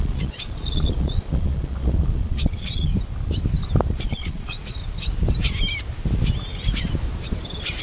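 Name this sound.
gull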